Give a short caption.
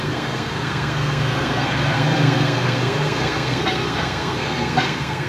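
Livestock-pen sounds.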